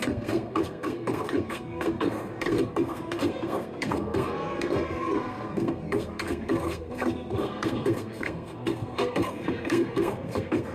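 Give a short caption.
Steel spatula scraping and stirring wheat flour roasting in ghee in a metal kadhai.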